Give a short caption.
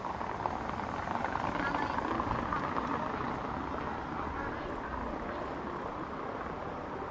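A car driving slowly over a cobblestone street passes close by.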